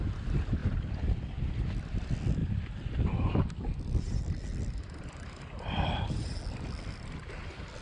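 Wind buffeting the microphone, with waves washing against the rocks below. A short higher-pitched sound comes through about five and a half seconds in.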